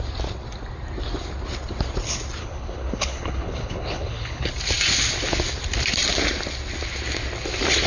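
Dry reeds and grass rustling under footsteps as a person climbs down into a ditch, louder from about four and a half seconds in, with a sharp click about two-thirds of the way through. A steady low rumble lies underneath.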